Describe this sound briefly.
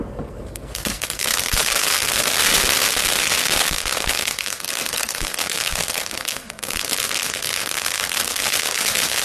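Ground fountain firework spraying sparks with a dense, continuous crackle.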